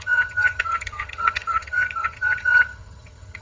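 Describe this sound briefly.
Nokia mobile phone keypad tones: about ten short, faint beeps at a few slightly different pitches as the keys are pressed, after a single click.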